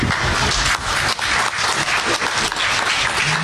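Audience applauding, many hands clapping quickly and irregularly.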